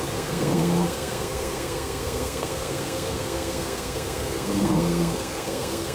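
A pet cat purring steadily, low and even, with two brief louder sounds, one about half a second in and one about four and a half seconds in.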